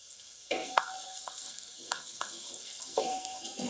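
Shallots and onions frying in oil in a wide metal uruli, stirred with a spatula: a steady sizzle under scraping strokes against the pot every second or so, several of them leaving a short ringing tone from the metal.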